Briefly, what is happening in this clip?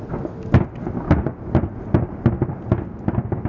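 Aerial fireworks shells going off in a dense, continuous barrage of rumbling booms and crackles.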